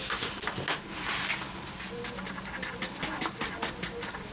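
Flour being poured from a paper bag into a metal sieve over a bowl: soft rustling with irregular light taps and clicks.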